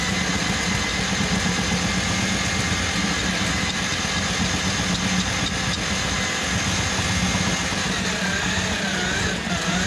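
Electric drum drain auger running steadily with a loud motor hum as its spinning drum feeds the cable into a kitchen sink drain plugged with grease.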